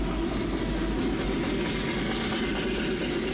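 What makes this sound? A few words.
freight train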